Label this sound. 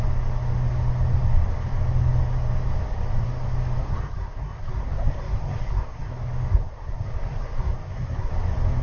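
aircraft engine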